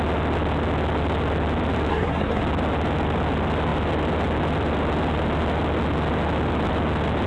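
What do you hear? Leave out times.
Piper Super Cub's engine and propeller droning loudly and steadily in flight, heard from inside the cabin over dense rushing wind noise.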